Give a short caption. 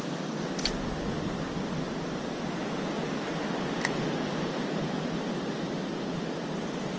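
Steady rushing noise of ocean surf.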